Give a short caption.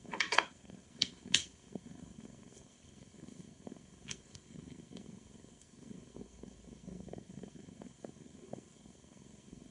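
Ragdoll kitten purring softly and steadily, with a few sharp clicks.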